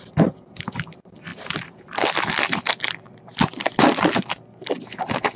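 A foil trading-card pack wrapper being torn open and crinkled, with the cards inside being handled, in irregular crackles and clicks, the loudest about three and a half seconds in.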